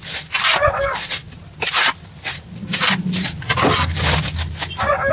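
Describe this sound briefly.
Metal shovel scraping across a concrete floor, scooping up cedar sawdust and tipping it into a sack, in irregular scrapes and rustles. Short clucking calls come and go in the background.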